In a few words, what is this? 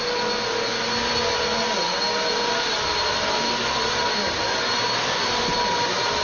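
vacuum cleaner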